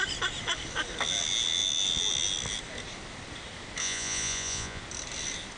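Fishing reel whining in spells as line moves on it during a fight with a blue shark: a high steady whine for about three seconds, a short break, then again from about four seconds in. A few short squeaks in the first second.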